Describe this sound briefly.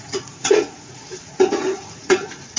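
A metal utensil stirring and scraping sliced onions and whole spices in oil around an aluminium pot, a handful of irregular scrapes each leaving a short metallic ring, over a faint sizzle. The onions are being fried to light brown.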